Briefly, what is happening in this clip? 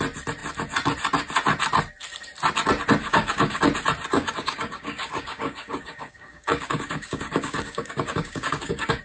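A small blue tool rubbed quickly back and forth over the surface of a printed picture board, making a fast, steady scratching.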